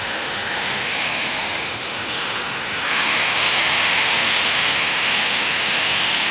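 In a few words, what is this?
frying pan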